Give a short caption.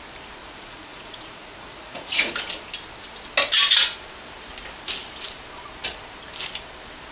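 Kitchen clatter while preparing napa cabbage.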